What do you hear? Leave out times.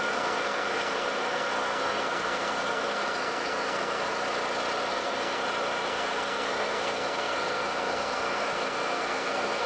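Honda EU7000is fuel-injected inverter generator's engine running steadily at high speed, about 3,550 rpm, under a heavy electrical load of about 6,650 VA.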